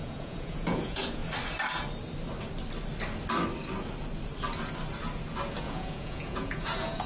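A metal spoon and a glass mixing bowl clinking and knocking against each other and the steel plate under the bowl, a few separate hits with the loudest about one and a half seconds in, while oiled, marinated chicken pieces are mixed.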